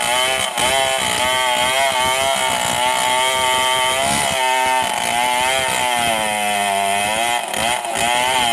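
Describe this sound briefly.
Large two-stroke 070 chainsaw ripping a coconut log lengthwise under load, its engine pitch wavering as the bar cuts the soft wood.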